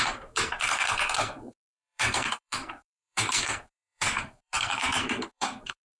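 Typing on a computer keyboard in about seven short runs of keystrokes, with brief pauses between them.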